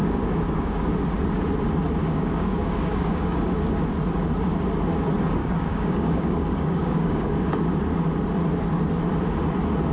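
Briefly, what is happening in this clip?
Steady wind rumble on the microphone of a bicycle-mounted Garmin VIRB action camera moving at about 50 km/h, mixed with road traffic noise.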